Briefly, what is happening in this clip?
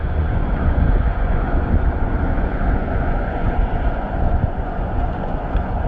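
Wind buffeting a chest-mounted action camera's microphone on a moving bicycle, a steady low rumble over the hiss of road traffic.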